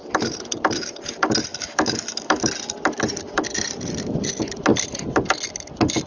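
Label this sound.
hand tools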